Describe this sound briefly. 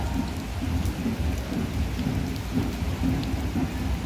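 Steady rain falling on a paved street, with a constant low rumble beneath it.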